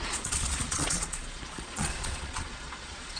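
Typing on a computer keyboard: faint, irregular keystrokes as a line of code is entered.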